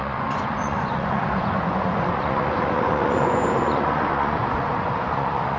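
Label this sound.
vehicle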